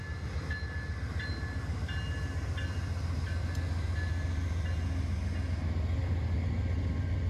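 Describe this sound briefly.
VIA Rail passenger train's stainless steel coaches rolling past at a platform with a heavy low rumble of wheels on rail.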